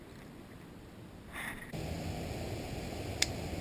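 A short water splash about one and a half seconds in as a hand-held carp is let go into the water. Then a steady outdoor hiss with one sharp click shortly before the end.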